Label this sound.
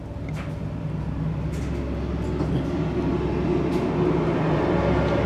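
engine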